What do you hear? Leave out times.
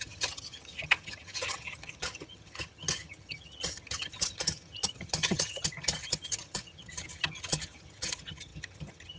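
Three-day-old quail chicks scratching and pecking through shredded-paper bedding: rustling and many short clicks, with soft, high, short peeps throughout.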